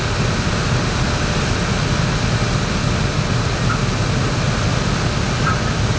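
Steady low rumble of fire apparatus diesel engines running at pump speed under a constant rushing noise, with two brief faint chirps about three and a half and five and a half seconds in.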